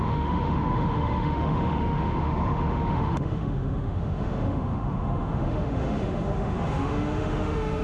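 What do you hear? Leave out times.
Motorcycle engines running together in a slow procession.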